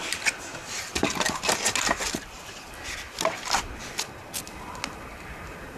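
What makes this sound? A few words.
knocks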